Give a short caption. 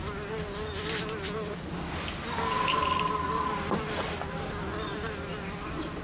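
A flying insect buzzing near the microphone, its pitch wavering.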